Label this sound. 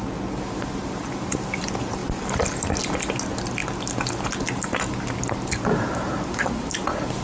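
mouth sounds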